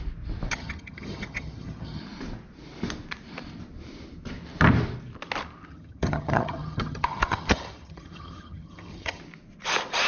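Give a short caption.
Scattered handling clicks and knocks.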